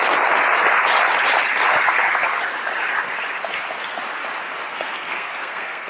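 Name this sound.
applause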